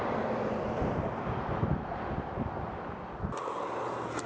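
Skateboard wheels rolling on rough asphalt, a steady rumble. About three and a half seconds in, the sound cuts to a board rolling on smooth concrete, with two sharp clicks near the end.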